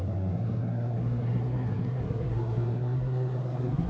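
Boat motor running steadily under way, its pitch creeping slightly up.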